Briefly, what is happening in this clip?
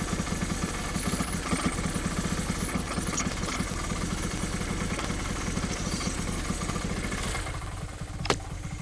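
An engine running steadily while a large log is being split.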